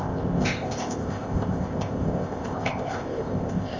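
Scattered light clicks and taps as wire and small metal fittings are handled at a wall bracket, over a steady low hum.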